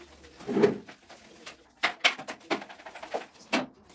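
Long-handled scrub brush scrubbing shower tiles in a small tiled room. There is a heavier scrape about a second in, then a run of about five quick brush strokes.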